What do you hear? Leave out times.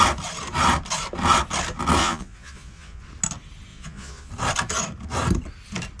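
Hand work on a chainsaw chain clamped in a bar vise: the chain being tensioned and worked around the bar, and a hand round file scraping across the chain's cutters.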